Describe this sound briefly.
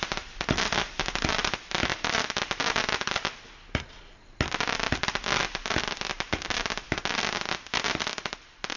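A 500-gram, 126-shot Winda Patriotic Sky Buster firework cake firing in quick succession: rapid shots and small breaks one after another.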